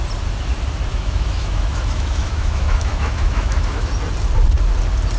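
Dogs panting and sniffing close by, with scattered faint ticks, over a steady low rumble.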